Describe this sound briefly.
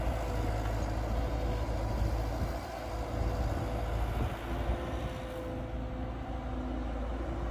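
Heavy diesel engines of an excavator and dump truck running steadily with a low rumble.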